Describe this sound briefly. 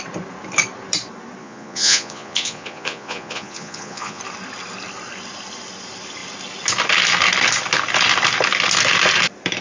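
Glassware and ice clinking in several short loud bursts of handling.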